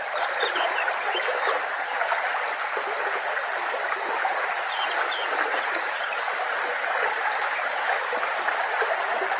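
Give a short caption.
A shallow brook flowing steadily with a constant babbling rush of water.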